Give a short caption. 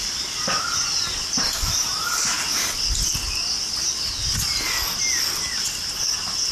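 Outdoor ambience: a steady high insect drone, cricket-like.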